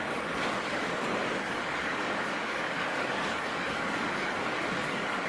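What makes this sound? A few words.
freight train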